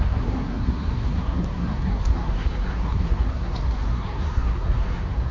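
Open-air ballfield ambience: a steady low rumble with faint distant voices and scattered small ticks, and a faint steady tone for about two seconds starting about half a second in.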